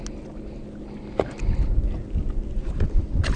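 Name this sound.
wind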